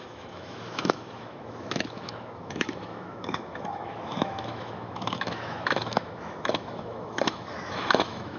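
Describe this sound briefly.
Slalom skis carving on hard-packed snow, the edges scraping in a quick rhythm of turns, with sharp clacks as the skier knocks the slalom gate poles aside.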